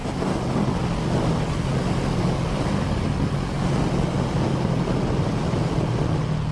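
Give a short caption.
Sport motorcycle engine running steadily at cruising speed, with wind rushing over the rider's camera microphone.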